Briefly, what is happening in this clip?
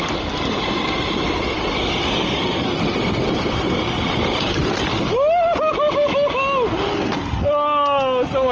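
Electric skateboard rolling fast on asphalt: loud wheel and wind rush with a faint steady high whine.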